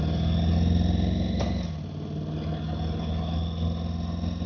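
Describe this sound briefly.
Honda NC750X motorcycle's parallel-twin engine pulling away with its pitch rising.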